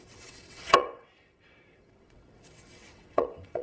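Hand-forged Serbian chef's knife chopping an onion on a wooden cutting board: one sharp chop about a second in, a soft slicing hiss, then two lighter chops near the end.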